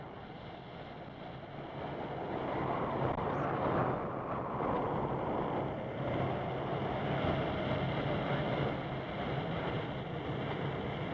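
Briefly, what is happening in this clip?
Wind rushing over the camera microphone of a paraglider in flight: a continuous rushing noise that swells and eases.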